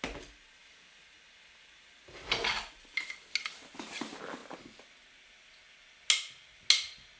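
Pencil scratching on paper in short, faint shading strokes, with a few light taps. There is a cluster of strokes in the middle and two sharper ones near the end.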